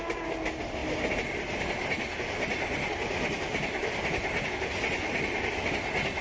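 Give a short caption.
Indian Railways passenger coaches passing close by at speed, their wheels clattering over the rail joints in a dense, steady clickety-clack.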